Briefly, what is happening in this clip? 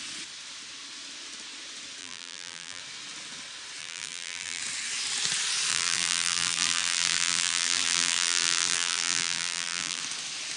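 TOMIX N-gauge 733 series model electric train running on plastic superelevated track.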